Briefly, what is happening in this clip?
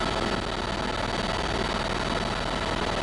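Cabin noise inside a tour helicopter in flight: a loud, steady drone of engine and rotor with an even whine over it.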